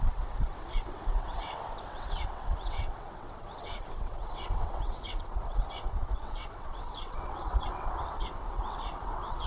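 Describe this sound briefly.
Wind rumbling on an outdoor nest-camera microphone.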